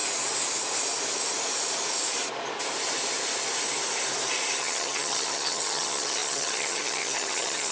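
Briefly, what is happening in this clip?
Airbrush hissing steadily as it sprays primer onto plastic model parts, over the steady rush of a spray booth's exhaust fan. The hiss cuts out briefly several times when the trigger is let off, while the fan keeps running.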